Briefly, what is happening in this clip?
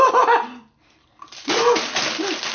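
A man laughing in quick repeated bursts. After a short pause, a plastic candy bag crinkles and rustles while he makes short vocal sounds.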